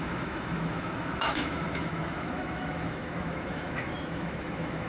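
Kitchenware clinking: two sharp metal knocks about a second and a half and one and a half seconds in, then a few lighter ticks, over a steady low hum.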